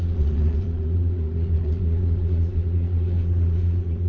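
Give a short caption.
Inside a moving tram: low rumble of the running gear on the rails with a steady hum from the tram's equipment.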